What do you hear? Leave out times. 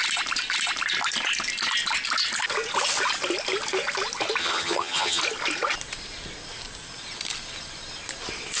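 Vegetable oil glugging as it pours from a plastic jug into a large black kadai.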